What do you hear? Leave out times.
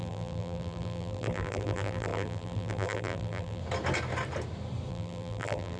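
Hyundai crawler excavator's diesel engine running steadily with a steady whine. Clusters of sharp cracks and knocks come several times over it, from the fork and grapple working through trees, stumps and brush.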